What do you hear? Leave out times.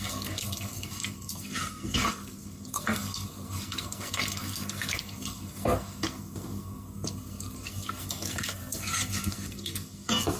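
Wooden spoon stirring a thickening milk-and-flour sauce in a stainless steel saucepan: wet swishing with frequent light scrapes and taps against the pan, over a steady low hum.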